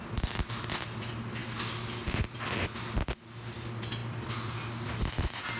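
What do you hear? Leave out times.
CO2 MIG welding on a steel tube seat-bracket frame: the arc crackles and hisses in runs, over a steady low hum.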